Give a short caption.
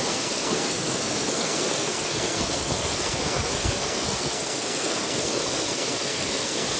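Steady rush of a waterfall and of the stream running over rocks below it.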